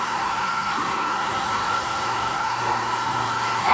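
Handheld pet blow dryer running steadily on its lowest setting: a constant rush of air with a thin, steady whine.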